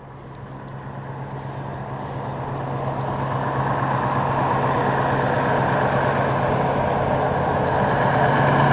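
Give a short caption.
Scania R560's straight-piped V8 diesel engine running as the truck drives past.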